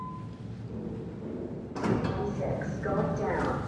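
A steady elevator arrival chime tone ends about half a second in. About two seconds in, a ThyssenKrupp elevator car's stainless-steel doors slide open.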